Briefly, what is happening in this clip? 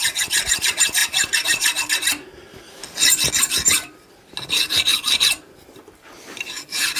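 A worn half-round file rasping quickly back and forth across a hot steel rod clamped in a vise, cutting on both the push and the pull, broken by a few brief pauses. The metal is being smoothed while still hot, when it files more easily than cold.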